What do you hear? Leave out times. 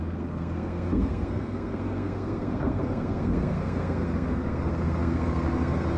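Fendt Favorit 514 C tractor engine working steadily under load while pushing soil with a levelling blade.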